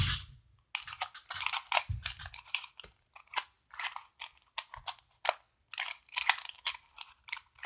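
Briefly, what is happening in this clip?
Rubik's cube being twisted by hand: irregular runs of quick clicking and clacking as its layers turn, broken by short pauses.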